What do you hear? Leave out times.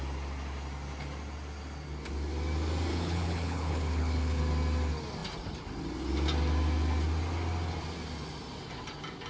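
Mack MR front-loader garbage truck's diesel engine revving hard in three surges.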